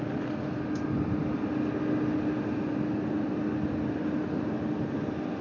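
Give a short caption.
Steady drone of jet airliners and their equipment on an airport apron: a constant hum over a rushing background, with no break.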